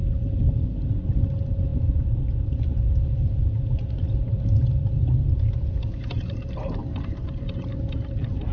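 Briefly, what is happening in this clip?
Wind buffeting the microphone in a steady low rumble, with chop lapping at a bass boat's hull and a faint steady whine throughout.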